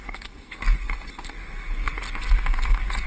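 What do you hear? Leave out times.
Mountain bike riding fast down a dry dirt trail, heard through a body-mounted camera: wind rumbling on the microphone over tyre noise on loose dirt, with frequent rattles and knocks as the bike goes over bumps.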